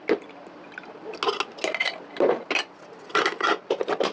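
Irregular light clinks and clatters of a glass pickle jar against the plastic bowl of a Black & Decker Handy Chopper as pickles are tipped in, then the chopper's top being set on near the end.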